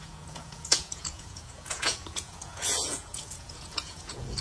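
A person slurping thick, saucy noodles, with wet smacking and clicking mouth sounds and one louder slurp about three seconds in.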